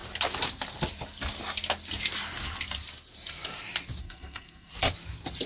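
Crackling and rustling handling sounds with many small scattered clicks, and one sharp knock about four and a half seconds in.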